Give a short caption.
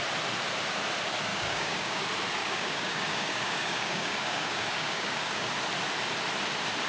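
Small waterfall pouring off a rock ledge into a pool: a steady, even rush of falling water, mostly hiss with little low rumble.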